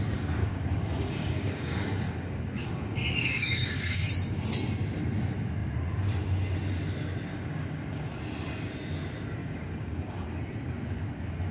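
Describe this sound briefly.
Double-stack intermodal container well cars rolling past: a steady rumble and clatter of steel wheels on the rails.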